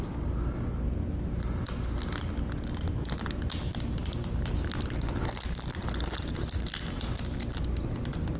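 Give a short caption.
Crinkling and rustling of a grinder pump's data tag being handled and worked onto its power cable, with many small irregular clicks and crackles close to the microphone.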